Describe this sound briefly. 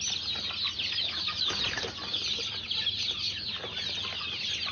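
A flock of young chickens peeping without pause, many short, high, falling cheeps overlapping into one steady chatter.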